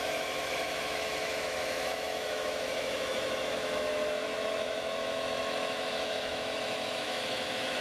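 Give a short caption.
Porter-Cable industrial belt sander running steadily under power: an even machine hum with a strong mid-pitched tone that holds without change.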